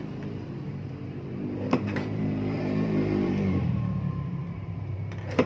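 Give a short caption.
Guillotine paper cutter's blade arm chopping down through photo paper.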